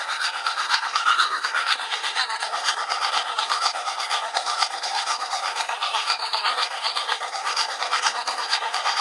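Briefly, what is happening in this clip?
O-gauge model 0-6-0 steam locomotive running along the layout's track, heard up close from a camera riding the train: a steady, fast rasping rhythm.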